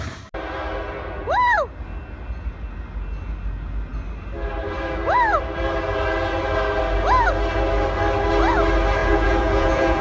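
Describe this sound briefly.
Freight cars clattering past.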